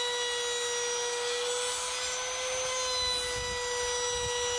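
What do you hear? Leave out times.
Drill Master trim router running at full speed, its V-bit cutting a groove into the slot of an aluminum extrusion. It makes a steady high whine over a hiss of cutting, and the pitch wavers slightly as the router is pushed along.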